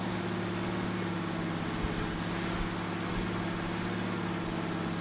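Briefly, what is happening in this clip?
MTD 995 series garden tractor engine running steadily while driving a Kwik-Way front loader, its note shifting a few times.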